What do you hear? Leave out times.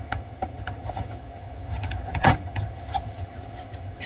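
Lego plastic bricks being handled and pressed together.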